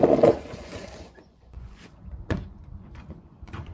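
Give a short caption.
A metal-framed picnic table dragged and shoved across packed dirt in several scraping pushes.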